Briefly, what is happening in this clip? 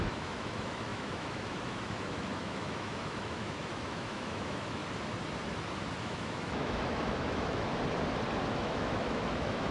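Rushing water of a shallow, rocky mountain creek, a steady hiss with no other sound.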